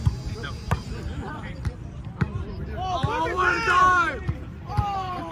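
A volleyball struck sharply by a hand about half a second in, with fainter knocks around it, then several players shouting to each other in the second half.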